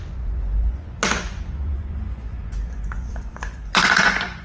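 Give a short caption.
Solid linden-wood balls dropped one at a time into small wooden cups.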